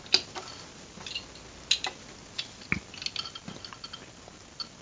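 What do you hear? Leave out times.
Scattered faint clicks and taps of a small 1/64-scale diecast model car and camper trailer being handled and set down on a mat while the trailer is lined up with the car's hitch.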